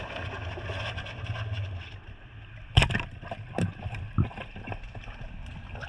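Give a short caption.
Muffled underwater noise picked up through a diver's camera housing: water gurgling and rushing, with scattered sharp clicks and knocks.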